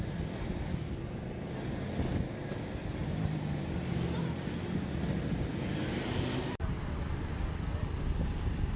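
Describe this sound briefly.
Steady rumble of motorcycle engine and road noise while riding through city traffic, with several short vehicle horn toots.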